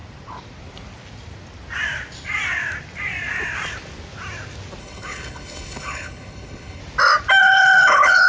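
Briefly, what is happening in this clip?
Chickens clucking.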